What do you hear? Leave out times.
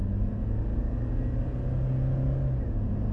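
Inside the cabin, the Toyota Fortuner's 2.8-litre turbo-diesel four-cylinder and steady road rumble as the SUV slows from about 110 km/h in drive. The engine note climbs and steps as the six-speed automatic downshifts.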